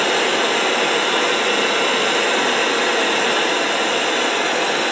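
Cheap TG 111 portable Bluetooth speaker switched to FM radio mode at full volume, putting out loud, steady static hiss with no station tuned in.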